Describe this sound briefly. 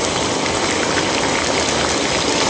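Water at a rolling boil in a stainless steel saucepan with whole spices (ginger, cardamom, cinnamon stick), the first stage of karak tea: a steady bubbling with small scattered crackles.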